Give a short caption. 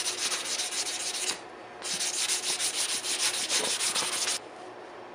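Sandpaper held against the face of a steel ball-peen hammer head spinning in a lathe, polishing it.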